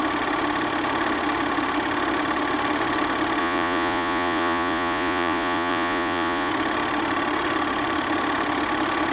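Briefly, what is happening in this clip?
Steady mechanical running of an 8mm film projector, an even whirr and clatter at a constant level with no change.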